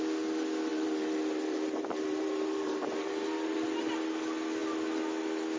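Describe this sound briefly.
Motorboat engine running steadily while the boat is under way, a constant drone with the rush of wind and water over it.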